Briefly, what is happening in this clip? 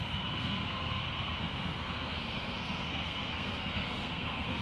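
Amsterdam metro train accelerating away from an underground station, heard from inside the carriage.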